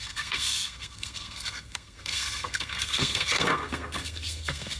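Rustling and a few soft knocks from a paperback picture book being handled and lowered close to the microphone.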